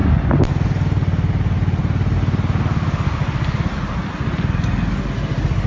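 Motorcycle engine running steadily while riding, a fast, even pulsing throb, with one sharp click about half a second in.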